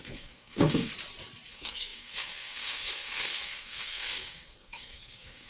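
Damp microfiber cloth wiping across wooden shelves, a scrubbing hiss that swells and fades in strokes, with a single knock about a second in.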